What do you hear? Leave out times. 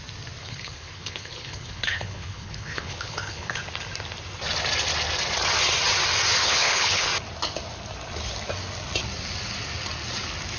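Stir-frying in a steel wok: food sizzling steadily while a metal spatula scrapes and clinks against the pan many times.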